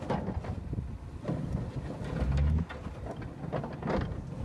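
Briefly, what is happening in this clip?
A 2000 Dodge Neon's four-cylinder engine working hard as the car pushes heavy wet snow with a homebuilt plow blade, with a rough low rumble and many knocks and thumps.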